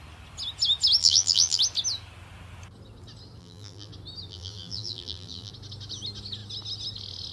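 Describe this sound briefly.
Birds calling.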